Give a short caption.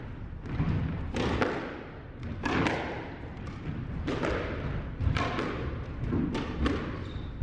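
Squash rally.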